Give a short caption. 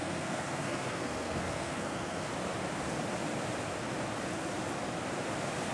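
Whitewater rapids on the Thompson River rushing in a steady, unbroken roar of churning water.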